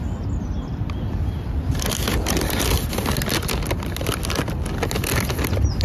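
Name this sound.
paper bag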